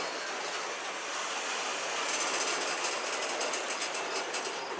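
Freight train's autorack cars rolling past on steel wheels, a steady rail rumble and clatter. A high, thin squeal joins from about two seconds in.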